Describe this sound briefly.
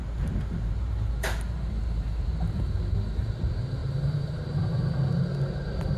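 Melbourne E-class tram heard from inside as it pulls away.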